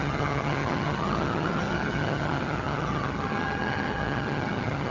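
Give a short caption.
Emergency vehicle siren wailing.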